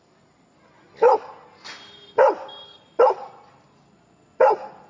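Labrador retriever barking at strangers: four loud single barks, each dropping slightly in pitch, irregularly spaced about a second apart and starting about half a second in.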